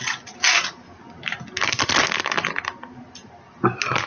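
A shiny plastic blind-bag package crinkling as it is handled in the hands, with a louder run of crackling about two seconds in.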